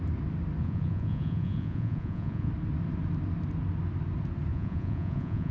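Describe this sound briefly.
A steady low rumble with faint, scattered crunching clicks over it: a kitten chewing dry cat food.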